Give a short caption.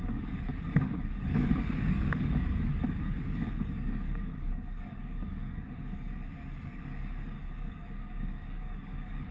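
Airflow rushing over a wing-mounted camera on an Icaro RX2 hang glider in flight, a steady rumbling wind noise.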